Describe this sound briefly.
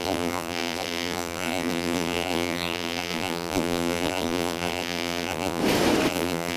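A Cold Steel Survivalist knife blade shaving thin curls off a piece of wood, carving a feather stick.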